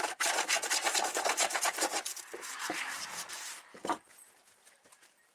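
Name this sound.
hand plane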